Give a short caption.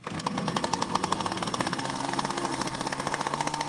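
1986 Yamaha BW80's two-stroke single with a freshly rebuilt big-bore top end being kick-started. A couple of kicks don't catch.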